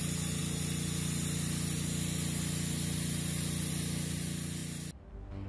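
Engine-driven pressure-washing machine used for roof moss removal, running steadily with a constant hiss of spray. It cuts off suddenly about five seconds in.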